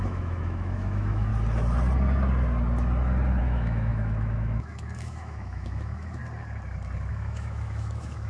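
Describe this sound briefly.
Off-road 4x4's engine running steadily with a low rumble.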